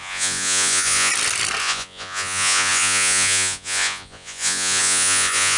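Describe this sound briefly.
Silver Reed LK150 knitting machine carriage being pushed back and forth across the plastic needle bed, the needles rattling as it knits row after row.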